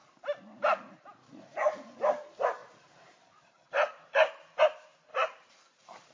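A dog barking in sharp, repeated barks: five barks over about two seconds, a short pause, then four more in quick succession, before the barking stops about a second before the end.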